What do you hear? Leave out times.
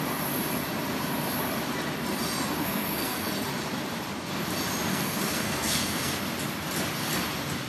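Freight train of covered hoppers and tank cars rolling past close by: a steady rumble of steel wheels on the rails that starts suddenly and holds at an even level.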